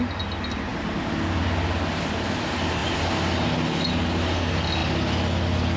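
Low, steady rumble of road traffic, a little louder from about a second in.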